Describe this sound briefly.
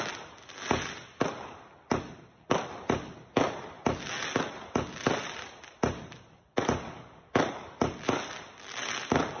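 Fireworks.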